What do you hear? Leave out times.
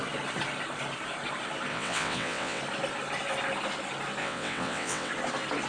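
Water running into a bathtub from the tap: a steady gush.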